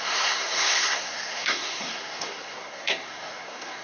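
Lever-handled zone valves on a hydronic in-floor heating manifold being turned off by hand: a soft rustle at first, then two sharp clicks as handles snap shut, with fainter ticks between and after.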